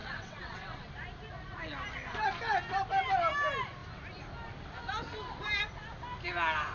Ln., Xizang Rd., Wanhua Dist., Taipei City - The voices of vendors selling
in the traditional market, traffic sound, The voices of vendors selling
28 April 2017, 16:47